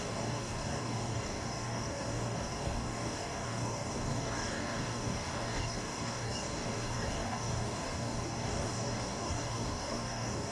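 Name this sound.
crow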